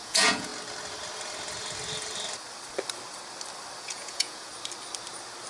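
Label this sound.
cable cutter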